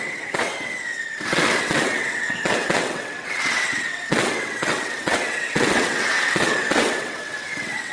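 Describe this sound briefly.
Aerial fireworks display: a rapid run of sharp bangs from shells bursting overhead.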